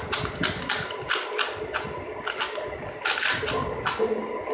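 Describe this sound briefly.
A Rubik's Cube being turned fast by hand.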